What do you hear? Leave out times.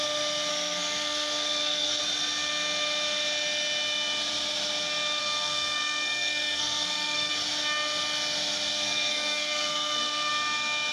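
CNC router spindle running while its bit carves a relief pattern into wood: a steady high hiss of cutting with whining machine tones that drop in and out.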